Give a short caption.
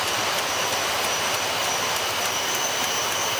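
Steady rushing water of a stream or waterfall.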